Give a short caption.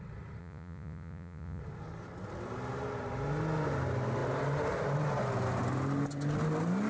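Jeep Cherokee XJ engine revving hard off-road, its pitch repeatedly rising and falling with the throttle.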